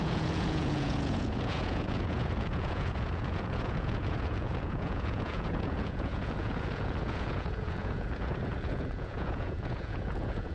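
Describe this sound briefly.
Front-engine dragster's V8 launching at full throttle, its pitch climbing steadily through the run.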